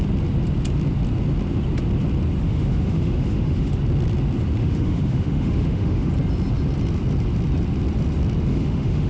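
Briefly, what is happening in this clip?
Steady, loud low rumble of a Boeing 737-800's cabin on final approach with the flaps extended: engine and airflow noise heard from a seat over the wing.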